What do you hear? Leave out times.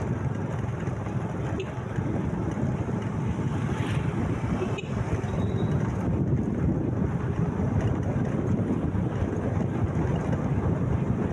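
Wind rushing over the microphone of a moving motorcycle, with engine and road noise underneath.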